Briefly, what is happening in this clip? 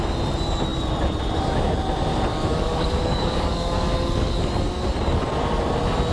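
Aprilia RS4 50's two-stroke 50 cc single-cylinder engine running hard through a Gianelli carbon exhaust, its pitch drifting gently up and down with the throttle. Heavy wind buffeting on the microphone runs underneath.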